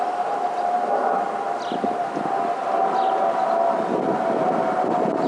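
The FOPP whistle of an Airbus A320-family airliner passing overhead: a steady whistling tone that drifts slightly lower in pitch, over the rumble of the jet engines. The whistle is airflow over the fuel over-pressure protector vents under the wings.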